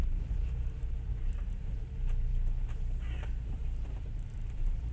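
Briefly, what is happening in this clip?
Land Rover Freelander 1 TD4 heard from inside its cabin, driving slowly along a rutted lane: a steady low rumble from the engine and the body on the rough ground, with a few light knocks.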